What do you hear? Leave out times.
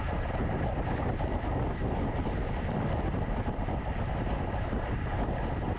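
Steady rushing wind noise on the microphone of a racing bicycle's rider-carried camera, with the bike moving at speed; it stays even, with no breaks or single loud events.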